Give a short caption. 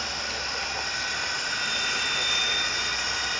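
Strasburg Rail Road No. 90, a 2-10-0 steam locomotive, approaching tender-first.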